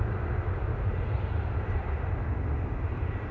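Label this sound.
jet engine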